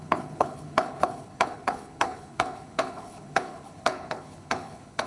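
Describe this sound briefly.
Marker pen tapping and ticking against a whiteboard as words are written.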